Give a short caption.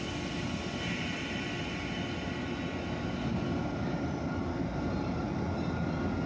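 JR 415 series 1500-subseries electric train humming steadily at the platform.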